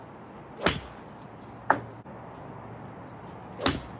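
Golf club swung and striking a ball off a hitting mat, twice about three seconds apart, each a quick swish ending in a sharp strike. A shorter, sharper click follows about a second after the first strike.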